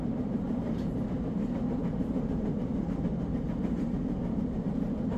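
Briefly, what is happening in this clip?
Nagoya Municipal Subway Higashiyama Line train running at speed on elevated track, heard from inside the front car. There is steady wheel-on-rail running noise, with a few faint clicks from the track.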